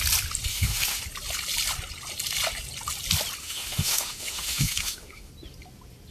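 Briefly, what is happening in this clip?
Water trickling, sloshing and dripping as a wet cast net is hauled in by hand through shallow water, with many small splashes.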